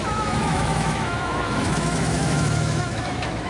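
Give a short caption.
Busy city street ambience: motor traffic running.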